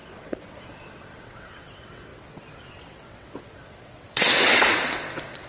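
One suppressed shot from a .45 ACP 1911 pistol with an AAC Tyrant suppressor, firing subsonic 230-grain ball, about four seconds in: a sharp crack that dies away over about a second and a half. Before it there are only a faint click or two from handling the pistol.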